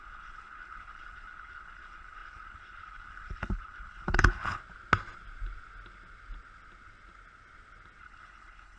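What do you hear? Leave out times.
A shallow rocky stream babbling steadily over stones.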